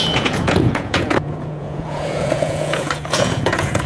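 Skateboard on concrete and a metal handrail: a quick run of sharp clacks and knocks in the first second and a half, then wheels rolling, then another cluster of hard impacts near the end as the skater bails off the rail and the board clatters away.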